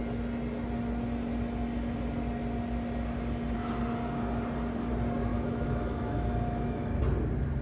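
Steady hum of a Kone elevator car's cab ventilation fan, heard through the open car doors; it drops away about seven seconds in as the doors slide shut.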